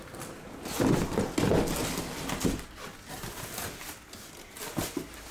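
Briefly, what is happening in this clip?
A cardboard case being opened and handled: scattered thumps and scuffs of cardboard.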